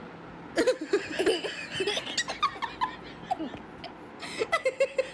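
A woman and a young boy laughing together in short, broken bursts of giggles, starting about a second in.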